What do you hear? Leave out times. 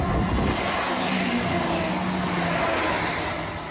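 ScotRail Class 170 Turbostar diesel multiple unit passing along the platform.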